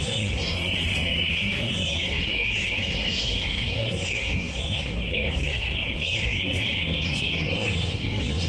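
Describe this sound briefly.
Dawn chorus of many songbirds singing at once: a dense, unbroken chatter of chirps and trills, with a steady low hum underneath.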